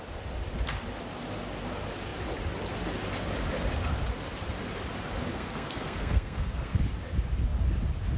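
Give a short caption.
Wind buffeting the microphone in irregular low rumbles over a steady background hiss.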